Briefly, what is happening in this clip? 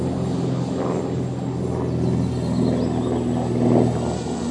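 Small FPV racing quadcopter's motors and propellers buzzing as it flies around, the pitch wavering up and down with the throttle.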